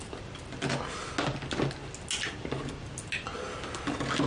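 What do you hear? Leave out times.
Close-miked eating sounds: wet chewing and mouth smacking, with irregular sharp smacks and clicks.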